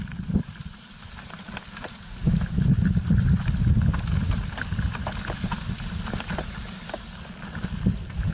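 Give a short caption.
Canyon Strive mountain bike rolling fast down a rocky, gravelly trail: tyres rumbling over loose stones and the bike rattling in many sharp clicks, with wind buffeting the action camera's microphone.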